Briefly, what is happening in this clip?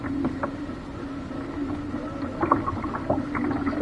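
Small paddle boat on a river: faint scattered light knocks and clicks against the hull, over a faint steady low hum.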